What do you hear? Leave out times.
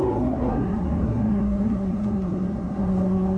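BMW M3 Competition's twin-turbo straight-six heard from inside the cabin.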